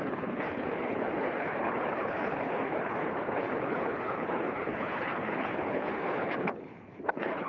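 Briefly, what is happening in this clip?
Wind buffeting the microphone of a harness-mounted camera in paragliding flight.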